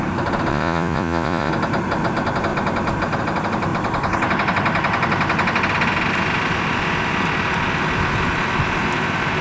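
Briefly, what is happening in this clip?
Diesel tipper truck engine running steadily at low speed as the truck backs up slowly.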